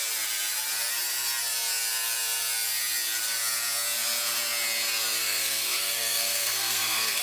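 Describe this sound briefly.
Electric die grinder grinding off the edge of the aluminium front fender, a rasping whine whose pitch dips a couple of times as the bit bites into the metal.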